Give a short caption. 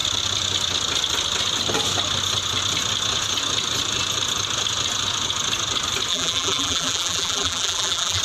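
Massey Ferguson tractor's diesel engine running at a steady idle, heard close up, with a strong steady hiss over the low engine note.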